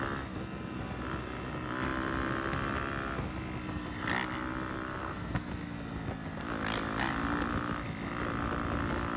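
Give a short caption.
Dirt bike engines revving up and easing off again and again, the engine note rising and falling with the throttle.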